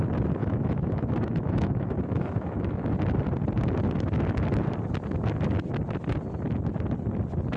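Strong sea wind buffeting the microphone in a loud, steady rumble, with breaking surf beneath it.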